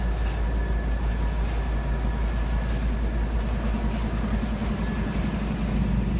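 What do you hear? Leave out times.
BNSF GP39-2 and B40-8W diesel locomotives passing slowly, their engines running with a steady low rumble.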